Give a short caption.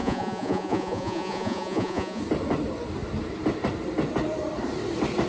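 Keihan 13000 series electric train pulling out of the station and passing close by: wheels clicking over rail joints under a steady rumble, with traction motor whine.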